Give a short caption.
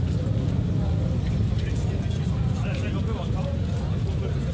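Motorcycle and trike engines running at low speed in a crowd, with people's voices mixed in. A steady low rumble lasts throughout.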